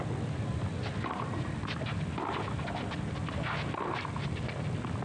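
Tennis rally on a Har-Tru green clay court: a racquet strikes the ball several times, starting about half a second in, with ball bounces between, over a steady low background.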